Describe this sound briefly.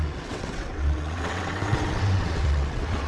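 Lifted GMC Sierra AT4 pickup's engine working under load in deep snow, its revs rising and falling again and again, with several bursts of hiss.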